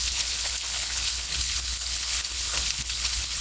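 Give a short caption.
Breakfast sausage patties sizzling in an electric skillet, a steady hissing fry.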